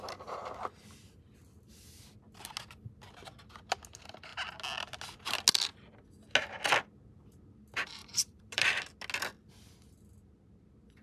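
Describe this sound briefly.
Clear plastic boxes of Sanrio lip cream being handled and unwrapped: scattered clicks and taps of hard plastic.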